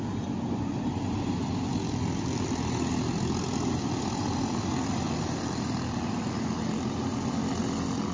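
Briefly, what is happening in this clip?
A field of racing go-kart engines running together on the track, a continuous buzz that swells and eases a little as the karts circulate.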